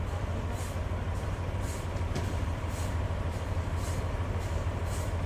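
Toyota 3.5-tonne forklift engine running steadily, with a short hiss repeating about once a second.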